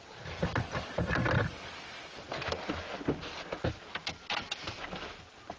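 Irregular clicks, knocks and rustles inside a parked car's cabin, with a short high squeak at the very start.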